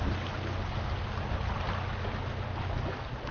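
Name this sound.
floodwater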